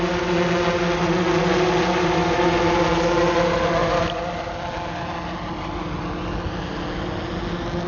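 GoPro Karma quadcopter drone's rotors whirring, a steady buzz of several tones over a hiss. It turns quieter about halfway through as the drone moves off.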